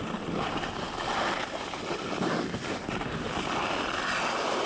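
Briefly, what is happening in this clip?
Skis carving and scraping over groomed snow.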